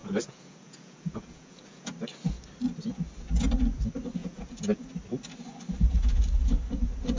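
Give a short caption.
Metal parts and hand tools handled while a mudguard stay is bolted onto a Solex 3300 moped frame: scattered clicks and knocks.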